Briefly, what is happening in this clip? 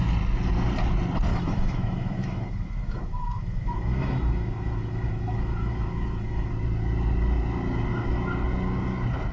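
Motorcycle riding along a road, its engine running steadily under road noise and wind on the microphone.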